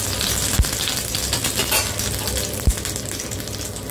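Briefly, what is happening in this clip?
Fresh curry leaves sizzling and crackling in hot oil in a pan, with a few sharper pops from the spattering oil.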